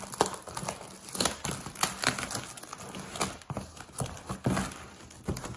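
Cardboard box being pulled open by hand: stiff cardboard flaps scraping and rustling while packing tape and plastic wrap crinkle, in a run of irregular crackles and light knocks.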